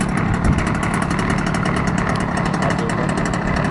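Small engine of a radio-controlled offshore powerboat idling steadily.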